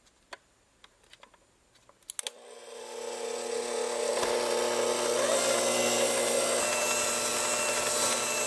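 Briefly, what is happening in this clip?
Electric stand mixer beating cake batter: a few clicks.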